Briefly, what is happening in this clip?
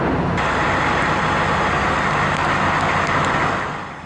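M109-type self-propelled howitzers: engines running steadily under a loud din.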